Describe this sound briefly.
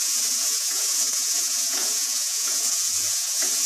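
Chopped carrot, green beans and capsicum sizzling steadily in oil in a nonstick pan, stirred and turned with a wooden spatula.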